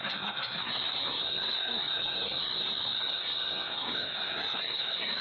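Loud live rock-concert sound in a hall, distorted by an overloaded camera microphone: a dense wash with a steady high whine on top.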